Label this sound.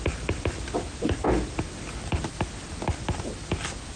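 stylus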